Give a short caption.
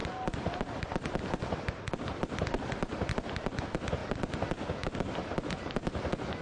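Fireworks display.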